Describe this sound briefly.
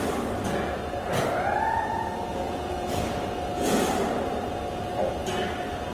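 Metal fabrication shop machinery running.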